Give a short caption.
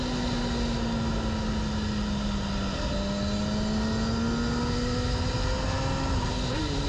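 Kawasaki ZX-6R's 636cc inline-four engine pulling the bike along at speed.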